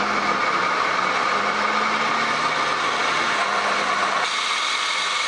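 BMW 520d xDrive's drivetrain running with the car up on a lift and the wheels driven under throttle: a steady whine over a grinding rumble from the differential, which the mechanic suspects has failing gears or bearings. The low rumble drops away about four seconds in.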